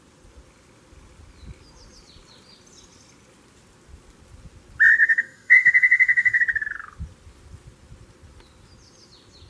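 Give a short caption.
Tinamou (inhambu) calling: one strong note.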